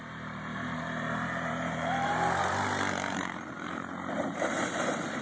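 ATV engine running as it tows a paddle boat across grass. It grows louder as the quad passes close by, loudest about two and a half seconds in, then fades.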